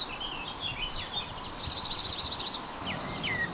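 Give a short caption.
Several birds singing and calling: rapid high trills and short chirps from different birds, overlapping, over a steady outdoor background hiss.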